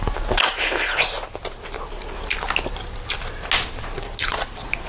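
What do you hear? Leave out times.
Close-miked eating of snail curry with rice and salad.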